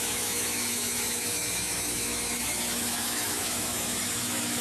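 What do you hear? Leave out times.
LogRipper-200 one-pass sawmill running at speed: a loud, steady machine noise with an even hum from its spinning circular saw blades and drive, unchanging throughout.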